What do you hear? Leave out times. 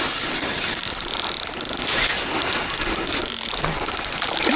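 Spinning reel being cranked to retrieve a lure: a faint mechanical whirring and clicking.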